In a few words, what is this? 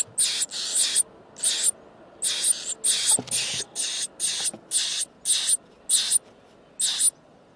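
nestling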